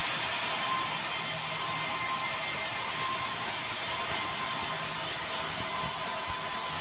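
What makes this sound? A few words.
band saw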